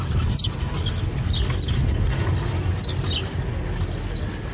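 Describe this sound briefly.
A steady high buzzing chorus of cicadas with many short chirps over it, above a low rumble of wind on the microphone.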